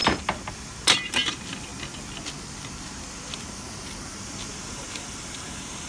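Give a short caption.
Steam locomotive, a BR Standard Class 4 tank engine, hissing steadily.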